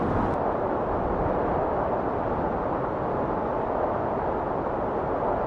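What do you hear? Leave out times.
Steady rushing wind noise with no pitched tone in it.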